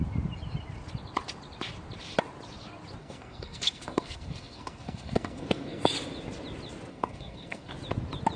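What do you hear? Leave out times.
Tennis balls being struck by rackets and bouncing on a hard court during a rally.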